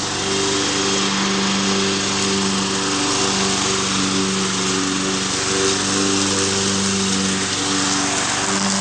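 John Deere X730 lawn tractor's V-twin engine running steadily under load while it drives with the mower deck blades engaged, cutting grass. A constant engine hum sits under a hiss of spinning blades and cut grass.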